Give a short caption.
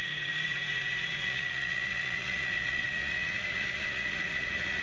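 Hexacopter's six electric motors and propellers running in steady flight, heard from a camera mounted on the airframe.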